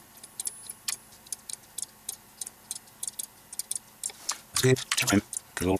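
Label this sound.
computer mouse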